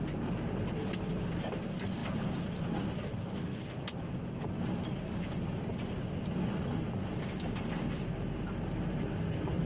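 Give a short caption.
Tornado wind and rain battering a vehicle, heard from inside it.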